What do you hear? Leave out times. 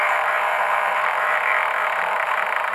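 Servo of a model glider's variable centre-of-gravity unit driving ballast along a lead screw.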